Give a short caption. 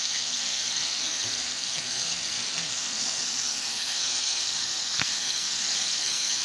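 Smartech CNC plasma cutter's torch cutting sheet steel: a loud, steady hiss of the plasma arc and cutting air.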